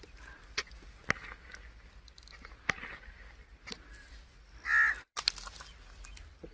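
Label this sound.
straw rustling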